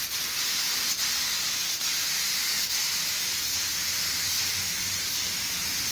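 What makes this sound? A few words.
spray gun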